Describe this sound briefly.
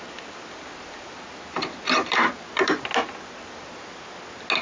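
Homemade reed switch motor running.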